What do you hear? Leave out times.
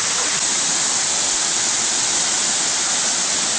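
Waterfall pouring over a rock face: a steady, loud rushing hiss, brightest in the high range.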